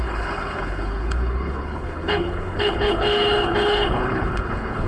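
Car horn honked in a quick string of four or so short toots about two seconds in, fairly faint over the car's steady low engine and road rumble.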